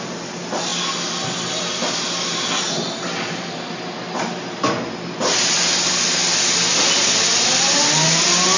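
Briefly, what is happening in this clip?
Industrial plastics-processing machinery running.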